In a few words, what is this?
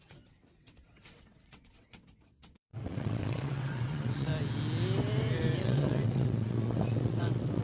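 vehicle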